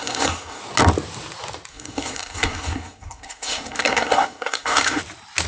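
Paper pages of a spiral-bound notebook being handled and turned: rustling and crinkling, with one sharp crack about half a second in.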